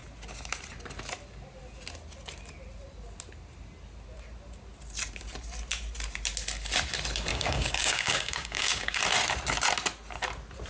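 Paper and sticky tape crinkling and tearing as a handmade grid-paper surprise packet is pulled open by hand. It is faint handling at first, then dense crackling from about halfway through that stops shortly before the end.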